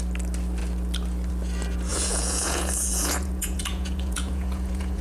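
Close-miked eating of a large tiger shrimp. About two seconds in comes a bite with about a second of dense, wet mouth noise, then chewing with small mouth clicks.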